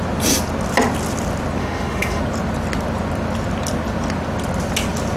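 Close-miked eating: a bite into a piece of sauced fried chicken, with one sharp click about half a second in, then wet chewing with a few faint mouth ticks, over a faint steady hum.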